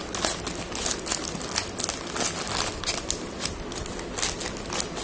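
Plastic courier mailer bag crinkling as it is handled and cut open with scissors, a run of irregular crackles.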